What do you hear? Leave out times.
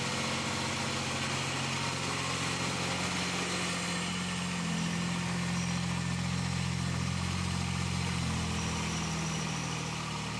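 Cub Cadet 1772 garden tractor's 17 hp Kubota diesel engine running.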